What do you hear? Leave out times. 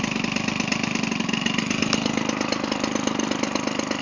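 Weedeater Featherlite 25cc two-stroke engine, fitted with a welded pipe and gutted muffler, running steadily.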